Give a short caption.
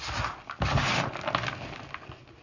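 Hands crushing and crumbling clumps of gym chalk and cornstarch powder, squeezing handfuls and sifting them back into the bowl.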